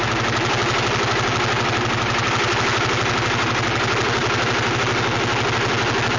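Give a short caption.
Lanz Bulldog 55 hp tractor's single-cylinder two-stroke hot-bulb engine running loud, with a rapid staccato exhaust beat, heard from the driver's seat while climbing a steep grade.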